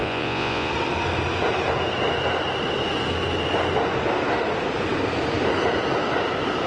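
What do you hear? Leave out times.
R160B subway train with Alstom ONIX propulsion accelerating out of the station past the platform.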